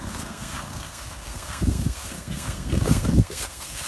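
Footsteps and rustling on a grass lawn, with a steady low rumble and a few low thuds about two seconds in and again around three seconds in.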